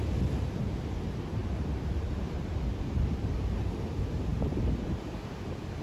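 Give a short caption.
Rough sea surf: heavy waves breaking and churning into foam in a loud, continuous rushing noise.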